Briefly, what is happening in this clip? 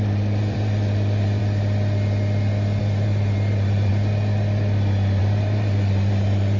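Komatsu hydraulic excavator's diesel engine running steadily while digging.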